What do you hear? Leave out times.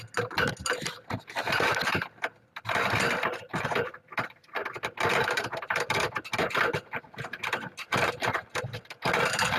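Irregular clicking, rattling and scraping right at the microphone as the kitten cam and its cable are handled.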